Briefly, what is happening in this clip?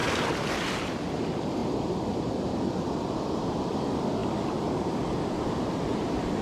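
Ocean surf breaking and washing around the angler, a steady loud rush of water with wind on the microphone.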